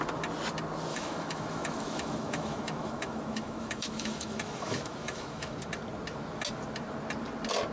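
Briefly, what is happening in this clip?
Steady in-car driving noise with many faint, irregular clicks and four sharp knocks.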